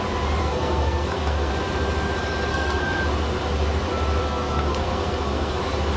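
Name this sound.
hum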